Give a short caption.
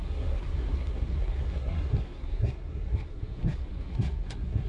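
Airbus A320 rolling out on the runway just after touchdown, heard from the cockpit as a steady low rumble of engines and wheels.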